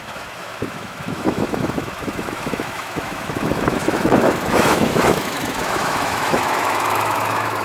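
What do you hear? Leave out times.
A tractor's engine running as it pulls a farm trailer past close by.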